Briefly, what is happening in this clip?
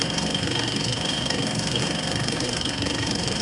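Steady hum and hiss with a few faint, unchanging whining tones and nothing else: the background noise of a silent home-movie transfer.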